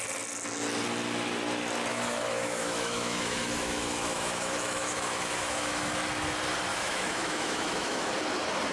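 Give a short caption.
Jet engines of a Boeing 737 freighter running loudly through its landing roll-out just after touchdown.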